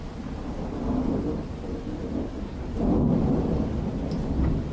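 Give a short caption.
Steady rain falling on a pool's water surface.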